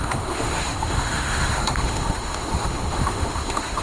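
Canoe under way under a small electric trolling motor: water rushing and lapping along the hull, with wind buffeting the microphone and a few light knocks, one near the start and one about two seconds in.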